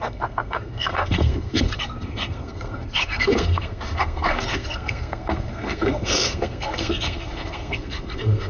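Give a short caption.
A dog panting while it noses at a plastic treat-puzzle toy. Irregular light clicks and knocks come as the toy's covers and pegs are pushed about.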